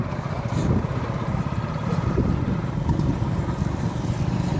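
Motorcycle engine running under way with a rapid, even firing pulse, its pitch rising and falling a few times with the throttle.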